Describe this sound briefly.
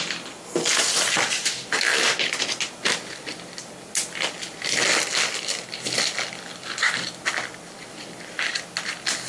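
Plastic zipper-lock bags crinkling and rustling in irregular bursts as powdered gravy mix is moved from one bag into another and the filled bag is handled.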